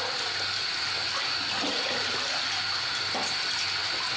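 Kitchen tap running in a steady stream into a full basin of water, splashing as cutlery is rinsed under the flow.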